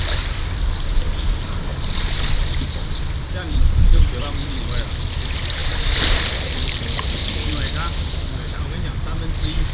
On the beach next to the fishing port, Sound of the waves, In the beach